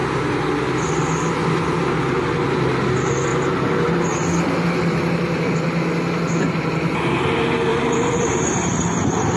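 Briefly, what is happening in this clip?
Diesel engine of a Daewoo wheeled excavator running steadily under load as it works its hydraulic boom and bucket, digging and dumping soil.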